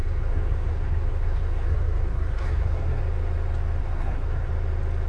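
Leopard 45 catamaran's inboard diesel engines running, a steady low drone with an even throb.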